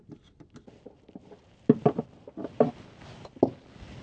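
Screwdriver backing out the screw of a metal battery hold-down bracket, a run of small rapid clicks. From about two seconds in come several louder knocks and clatter as the bracket is worked loose, with rustling.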